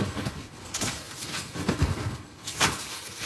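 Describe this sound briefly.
A plastic oven bag of raw shrimp and other seafood in melted butter and seasoning being shaken by hand.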